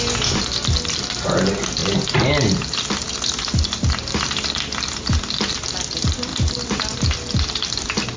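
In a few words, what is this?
frying pan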